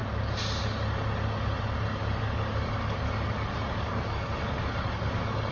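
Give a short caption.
Heavy-duty rotator wreckers' diesel engines running steadily under load as their booms and winches lift a rolled-over cement truck.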